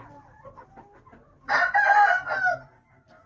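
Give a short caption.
A flock of desi chickens in a hen house.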